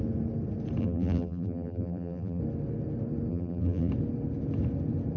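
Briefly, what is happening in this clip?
MAZ-103 city bus heard from inside the cabin while under way.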